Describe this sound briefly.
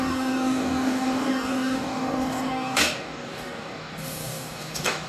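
Lincoln Electric Weld-Pak 175HD MIG welder humming steadily.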